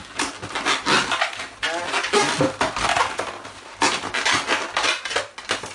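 Latex modelling balloons squeaking and rubbing as they are twisted and folded into loops by hand, a busy run of short squeaks and creaks.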